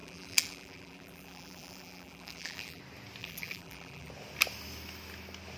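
Two sharp clicks, about half a second in and about four and a half seconds in, with a few fainter irregular ticks between them, over a steady low hum.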